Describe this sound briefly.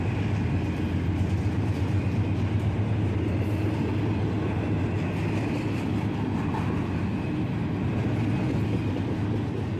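Intermodal freight train passing close by: a steady rumble of the cars, with wheels clicking over rail joints.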